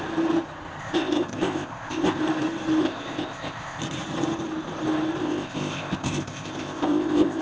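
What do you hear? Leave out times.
A wood lathe spins a wooden spindle while a hand-held turning tool cuts it and throws off shavings. A steady hum runs under a rough hissing cut, which drops out briefly several times.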